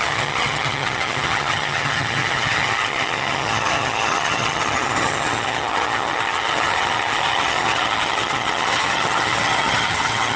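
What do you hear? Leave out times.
ATR 72 turboprop airliner at take-off power, its two turboprop engines and propellers running loud on the take-off roll.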